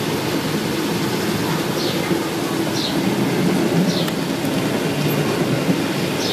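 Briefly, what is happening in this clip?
OO gauge model train running on garden track.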